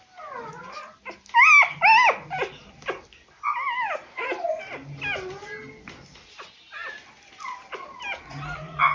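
Four-day-old German Shorthaired Pointer puppy crying in a run of high, wavering squeals, the two loudest about one and a half seconds in, as it is held for dewclaw removal.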